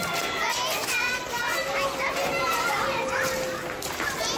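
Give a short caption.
Many children's voices shouting and calling out over one another at play, with no single voice standing out.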